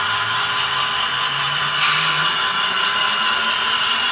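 HO scale BNSF Dash-9 model diesel locomotive running, its low engine drone stepping up in pitch over a steady hiss, with a short hissing burst about halfway through.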